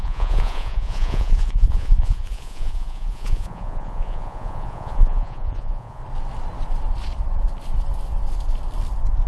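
Low rumble of wind on the microphone, with faint rustling and a few light ticks in the first couple of seconds.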